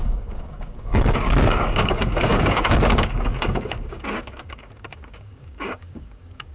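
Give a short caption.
A car crashing off the road into snow and brush.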